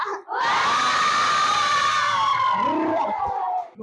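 A group of schoolchildren cheering and shouting together in one long, loud cry that starts about half a second in, its pitch slowly falling, and breaks off just before the end.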